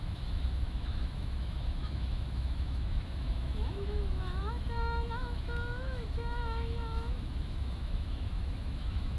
in the Park, Bird calls, Foreign care workers are humming